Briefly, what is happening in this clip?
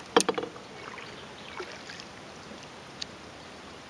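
Paddling a small wooden pirogue on a river.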